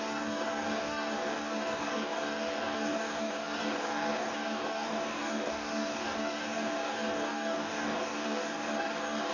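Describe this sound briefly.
8mm film projector running, a steady motor-and-mechanism whir that holds one even pitch throughout.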